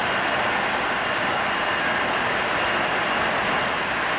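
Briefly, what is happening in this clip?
Tsukuba Express electric commuter train running at speed, heard from inside the passenger car: a loud, steady running noise.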